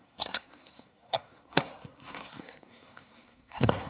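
Pry bar levering at the bead of a garden tractor tire on its rim: a few sharp knocks and scrapes, the loudest near the end. The bead is tight and does not break loose.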